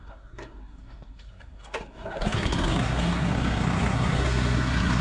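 Gas engine of a 4 GPM, 3,500 PSI direct-drive pressure washer being started. A few clicks and knocks come first, then the engine catches about two and a half seconds in and settles into steady running.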